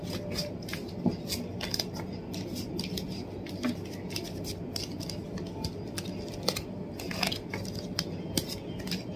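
Tarot cards being gathered up and handled on a table: a run of irregular light clicks and slides of card against card.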